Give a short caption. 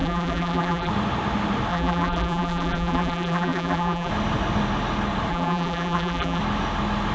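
Yellow NS DM '90 diesel multiple unit at a station platform.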